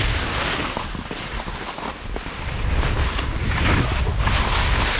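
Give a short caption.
Wind rushing over an action camera's microphone during a fast ski descent, with the skis hissing and scraping over firm spring snow.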